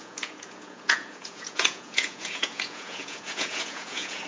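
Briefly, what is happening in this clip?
Fillet knife cutting into a walleye behind the pectoral fin and down into the fish: a run of short, irregular scraping and crunching strokes.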